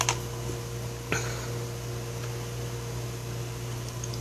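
Computer mouse clicking while a picture is chosen from thumbnails: a quick pair of clicks just after the start and a single click about a second in, over a faint steady low hum.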